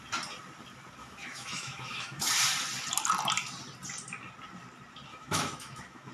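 Water poured from above into a shallow layer of tamarind pulp in a metal kadai, splashing and gurgling for a second or two midway. A single sharp knock near the end.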